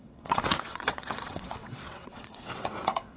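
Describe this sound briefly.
Cardboard GoPro Hero5 Black box and its inner tray being handled and pulled apart.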